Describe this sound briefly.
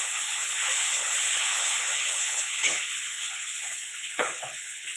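Hot oil sizzling in an aluminium kadai where bay leaf and cumin have been tempered and tomato just added.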